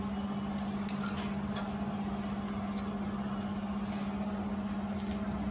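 Steady low hum of an ultrasonic welding machine standing idle between welds, with light scattered clicks and clinks as small razor parts are handled and set into its metal fixture.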